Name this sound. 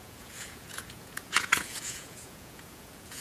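book pages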